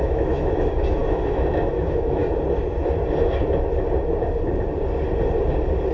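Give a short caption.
Tobu 6050 series electric train motor car running on the line: a steady rumble of wheels on rail and traction motor.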